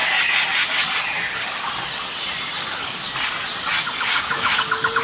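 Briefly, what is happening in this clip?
Several wild birds calling: chirps and rapid trills.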